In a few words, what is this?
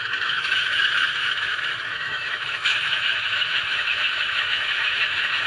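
model locomotive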